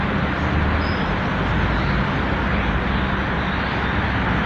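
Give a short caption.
Steady street traffic noise with a low, continuous engine hum.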